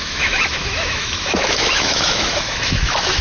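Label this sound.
fish splash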